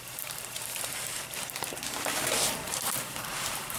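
Clear plastic film over a diamond painting canvas crinkling and rustling in irregular bursts as the canvas is handled and shifted.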